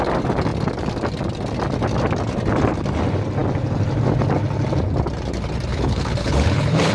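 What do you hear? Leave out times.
A 1981 GMC pickup's engine revving in repeated bursts.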